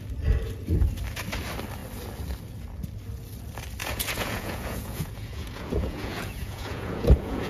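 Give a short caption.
Hands crushing and crumbling dry lumps of sand-cement: irregular gritty crunching and crackling, with grains trickling onto the floor.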